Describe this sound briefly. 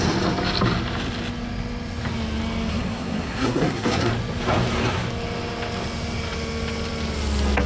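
Volvo ECR235EL excavator's engine running steadily while its tiltrotator bucket scrapes and pushes gravel and stones.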